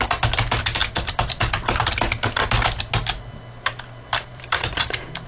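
Typing on a computer keyboard: a quick, continuous run of keystrokes for about three seconds, then a few scattered key presses.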